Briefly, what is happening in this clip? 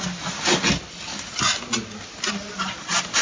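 Rustling and rubbing of the thin white protective wrapping as it is handled and slid along an iMac, with scattered small taps and crinkles.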